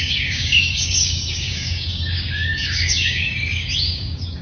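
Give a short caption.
Early-morning chorus of many songbirds singing over one another, full of rapid trills and chirps, over a steady low hum.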